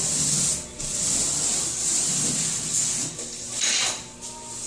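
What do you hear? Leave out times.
Paint roller on an extension pole rolling paint onto a ceiling: a rubbing swish in two long strokes.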